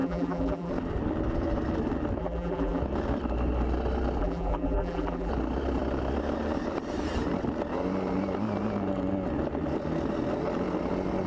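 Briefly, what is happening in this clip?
KTM motocross bike's engine heard from a camera mounted on the bike, running continuously with its pitch rising and falling as the throttle is worked around the track, over steady wind and track noise.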